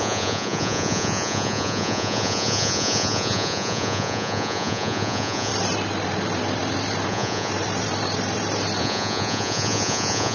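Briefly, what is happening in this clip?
Metal lathe running steadily with its motor hum, while emery cloth is held against the spinning metal workpiece to polish it, a scraping hiss.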